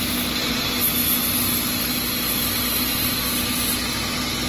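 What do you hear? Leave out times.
Boxford BUD metal lathe switched on and running steadily, with a steady hum and a high whine, while a parting tool cuts into the spinning brass stock to part off the lid.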